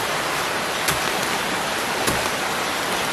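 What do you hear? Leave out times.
Irregular sharp clicks and light knocks of a metal folding shovel and a knife being handled and worked against the soil, over a steady background hiss.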